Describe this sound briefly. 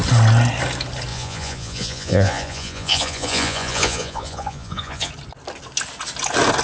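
Used engine oil trickling from the oil pan's drain hole into a plastic drain bucket, a steady liquid splatter. A few light clicks of hand work on the oil filter as it is loosened.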